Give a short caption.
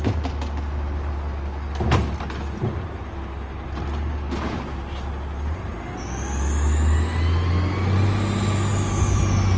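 Automated side-loader garbage truck with a natural-gas engine running, with a few sharp knocks as its arm sets a cart down.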